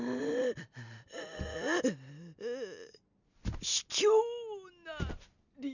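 Voice actors' strained wordless cries, grunts and gasps of effort in a comic fight, ending in a long falling cry about four and a half seconds in.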